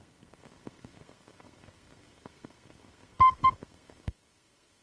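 Scattered clicks and crackle from a worn optical film soundtrack running out over blank leader, then two short loud beeps a quarter-second apart, followed by a sharp click, after which only a faint steady hiss remains.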